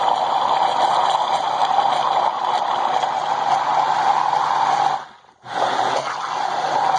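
Countertop blender motor running steadily, whirling a thin liquid batter of milk, eggs, oil and flour. It cuts out for about half a second around five and a half seconds in, then runs again.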